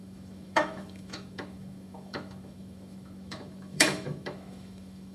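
Sharp metal clicks of a small flat wrench turning two jammed nuts on a Predator 212 engine's carburetor mounting stud as the stud is unscrewed a couple of turns. There are about eight separate clicks, the loudest about three and a half seconds in, over a faint steady hum.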